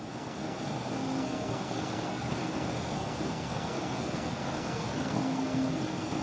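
Steady rush of water cascading over the ledge of a fountain wall, fading in at the start, with faint voices from a crowd.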